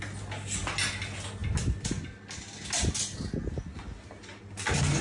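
Scattered light clicks and rattles of hands working on a motorcycle's handlebar controls, over a steady low hum, with one short louder knock near the end.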